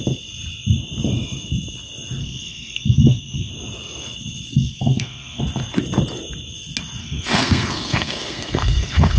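Crickets chirping steadily while a lighter clicks twice, then a firework fuse catches and hisses about seven and a half seconds in, followed by quick footsteps on gravel.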